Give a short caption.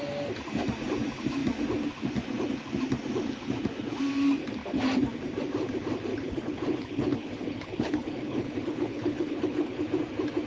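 Original Prusa Mini 3D printer printing.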